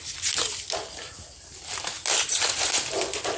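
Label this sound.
dry leaves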